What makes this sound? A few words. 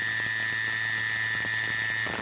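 slitting saw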